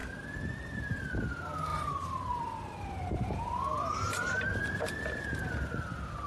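A siren wailing, its single tone rising and falling slowly, about once every four seconds, over a low rumble, with a few sharp knocks.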